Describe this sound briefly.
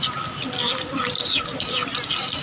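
Young monkeys chewing and biting into a slice of melon: faint, irregular wet clicks and smacks.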